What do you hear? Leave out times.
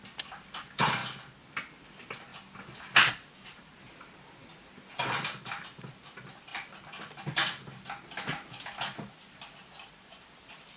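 A kitten batting and nosing at a plastic butterfly toy on a tabletop: irregular knocks, taps and rattles of paws and plastic, with about half a dozen louder ones spread through.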